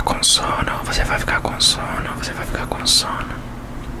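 A man whispering close to the microphone, with three sharp hissing sibilants spread across the few seconds.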